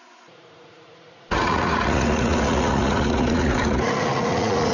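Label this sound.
drill press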